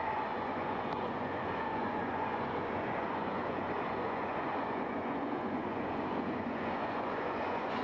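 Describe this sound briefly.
Container freight train running through a station.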